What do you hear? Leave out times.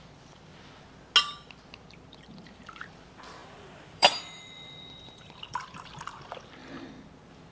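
Altar vessels being handled at a Mass's preparation of the gifts.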